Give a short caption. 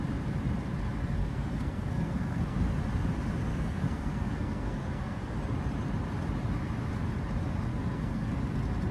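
Steady road noise inside a moving car's cabin at highway speed: a low, even rumble of tyres and engine.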